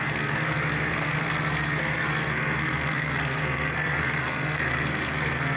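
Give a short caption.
Dromida Ominus quadcopter's electric motors and propellers, heard close up from its own onboard camera.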